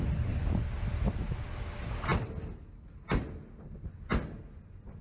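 Naval deck gun firing single shots at a steady rate of about one a second, four sharp reports starting about two seconds in, over rumbling wind and sea noise.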